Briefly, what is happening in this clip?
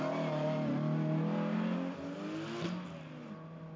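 Rally car engines accelerating hard and shifting gears as several cars in turn drive a gravel stage, among them a BMW 3 Series (E30) and a Mitsubishi Lancer Evolution. Engine pitch climbs and drops again and again.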